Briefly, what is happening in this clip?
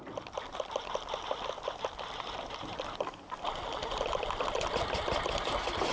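A short sharp splash.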